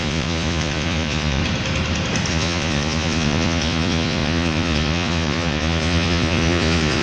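Steady mechanical rumble and hum with a few faint whining tones, and a couple of light knocks near the start.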